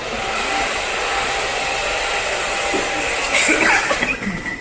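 Electric hair clippers running with a steady buzz while cutting a toddler's hair, growing briefly louder about three and a half seconds in and stopping near the end.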